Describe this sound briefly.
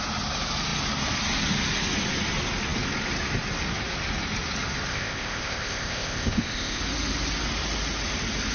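Heavy road-works vehicles' diesel engines running with a steady low rumble, under an even hiss of rain on the wet road.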